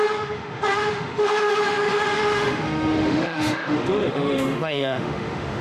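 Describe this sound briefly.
Road traffic noise from a passing vehicle, building slowly.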